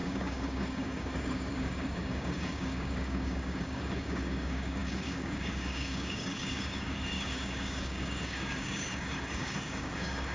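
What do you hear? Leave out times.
Freight train running at speed, heard from a vehicle pacing alongside: a steady, loud rumble with thin high squealing from the wheels on the rails.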